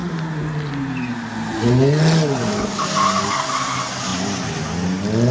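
A sports car engine revved hard while the car slides, its pitch climbing and dropping back twice, with tyres squealing and skidding about two and a half seconds in.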